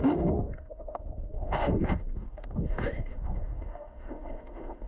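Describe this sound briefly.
Water sloshing and gurgling around an action camera during a swim.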